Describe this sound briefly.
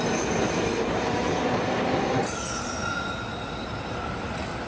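Tram running on street rails.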